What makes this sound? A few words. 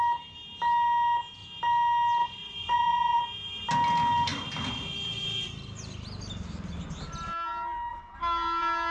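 train horn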